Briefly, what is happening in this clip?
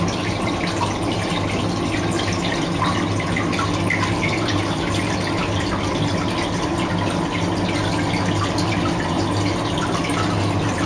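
Aquarium filter water trickling and splashing steadily into the tank, with many small drips and a faint steady hum underneath.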